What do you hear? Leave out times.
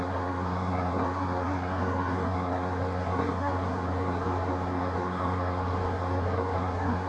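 Steady low mechanical drone holding one even pitch, with a constant hum under a haze of noise.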